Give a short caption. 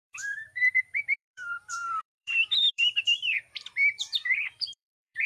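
Juvenile male white-rumped shama twittering in short, rapid, broken phrases of chirps and warbled notes: the rambling subsong (ngeriwik) of a young bird learning to sing.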